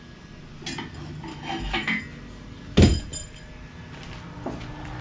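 Metal clinking and knocking as metal objects are handled at an engine stand: a few light clinks, then a sharp, loud clink with a short ring about two and a half seconds in, and a lighter knock near the end.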